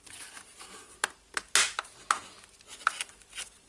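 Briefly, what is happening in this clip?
Plastic drill-housing parts being handled and fitted together: scattered clicks, knocks and rubbing.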